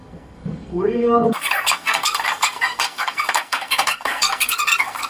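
A voice briefly sings, then rapid sharp squeaks and taps of dance shoes and heels on a wooden studio floor during dance practice.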